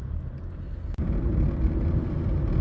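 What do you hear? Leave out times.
Road noise inside a moving car's cabin.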